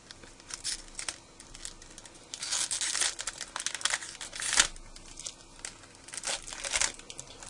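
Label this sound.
card pack wrapper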